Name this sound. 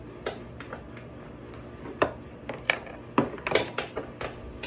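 cordless drill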